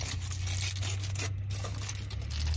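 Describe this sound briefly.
Aluminium foil wrapper crinkling and rustling as it is handled around a burger during a bite.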